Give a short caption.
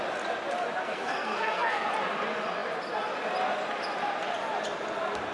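Basketball dribbling on a hardwood court under the steady chatter of a large indoor arena crowd.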